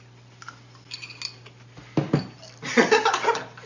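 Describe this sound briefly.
A metal spoon clicks faintly against a glass bowl.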